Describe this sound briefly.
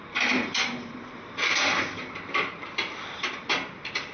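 A hammer striking the metal rear doors and door latches of a livestock trailer: irregular metal knocks and bangs.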